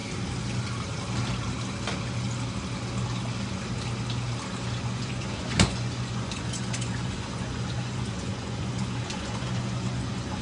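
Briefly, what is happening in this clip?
A steady low hum with a hiss over it, broken by a few short sharp clicks.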